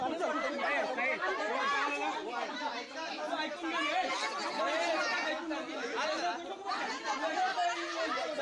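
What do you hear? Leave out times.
Several raised voices talking and shouting over one another without pause, a heated argument during a scuffle.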